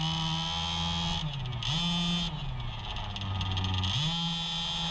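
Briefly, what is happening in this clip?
Losi 5ive T's 26cc two-stroke engine running close up, its pitch rising and falling as the throttle is opened and backed off.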